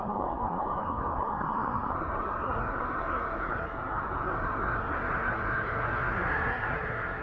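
A long gust of howling wind: a rushing noise whose pitch rises slowly and then sinks again, fading near the end.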